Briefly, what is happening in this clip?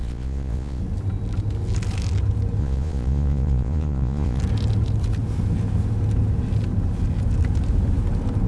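Steady low road and engine rumble of a moving car, heard inside the cabin.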